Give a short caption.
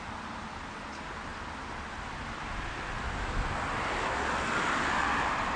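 Road traffic: a steady rush of cars with several passing one after another, each swelling and fading away.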